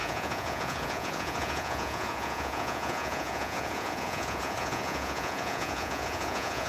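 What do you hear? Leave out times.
Several small electric wool-spinning machines running together, a steady fast mechanical rattle and hum.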